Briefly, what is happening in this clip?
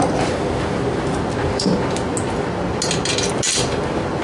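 Irregular metal clinks and knocks as a Rocketfish tilting TV wall-mount bracket is handled and hooked onto the mounting brackets on the back of a flat-screen TV.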